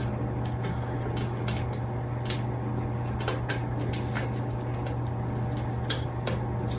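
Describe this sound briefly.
Plastic zip ties being fed through holes in a metal cooking pot and pulled tight: faint scattered clicking in short runs, over a steady low hum.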